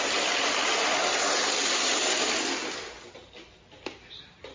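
Lionel O-gauge model train running on three-rail track, with a steady rumble of wheels and motor that drops away sharply about three seconds in. A single sharp click follows about a second later.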